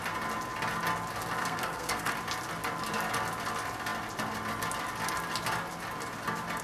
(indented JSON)
{
  "title": "Poznan, balcony - baking sheet",
  "date": "2017-07-28 11:28:00",
  "description": "rain drops drumming on a baking sheet (sony d50)",
  "latitude": "52.46",
  "longitude": "16.90",
  "timezone": "Europe/Warsaw"
}